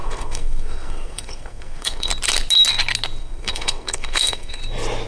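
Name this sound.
carabiners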